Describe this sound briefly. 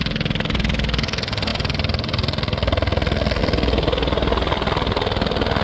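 Single-engine turbine helicopter of the AS350 Écureuil type running close by, its rotor and turbine noise loud and steady as it hovers low and settles onto the pad.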